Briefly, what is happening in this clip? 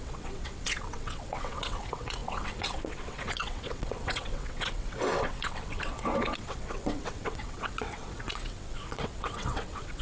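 A person chewing and crunching food, a steady run of short crunches and clicks.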